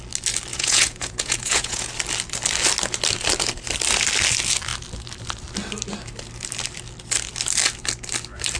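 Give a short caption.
Shiny plastic-foil trading card pack wrappers crinkling and tearing as packs are ripped open by hand, in irregular bursts with small clicks of cards being handled between them.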